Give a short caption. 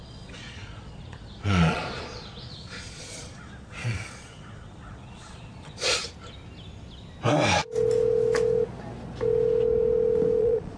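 Scattered knocks and rustles.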